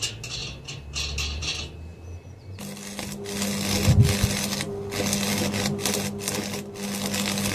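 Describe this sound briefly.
Electric arc welding on a steel tube frame.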